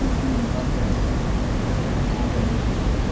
St. Mary Abbots Gardens, Drayson Mews, Kensington, London, UK - St. Mary Abbots Gardens school playground
Lunch in the park next to a school playground